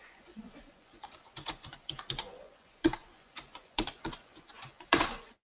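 Typing on a computer keyboard: a run of separate key clicks starting about a second in, with one louder keystroke near the end.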